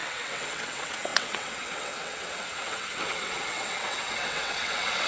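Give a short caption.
Hornby Railroad Class 06 OO-gauge model shunter running on sectional track: a steady whirr of its small electric motor and rolling wheels.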